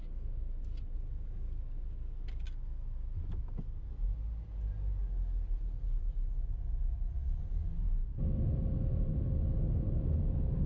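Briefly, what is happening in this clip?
Van engine and road rumble heard inside the cabin while driving.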